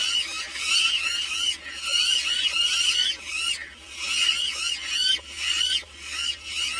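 Animal calls: rapid, high chirping notes packed into about eight bursts, each under a second long, separated by short gaps.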